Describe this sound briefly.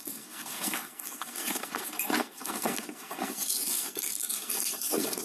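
A cardboard box being opened and handled: flaps rustling and scraping, with irregular small clicks and knocks as a plastic toy xylophone is pulled out of its packaging.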